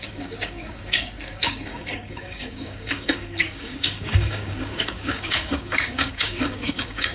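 Close-up eating noises: irregular sharp mouth clicks and smacks as food is eaten by hand from a plate, louder and more frequent from about four and a half seconds in.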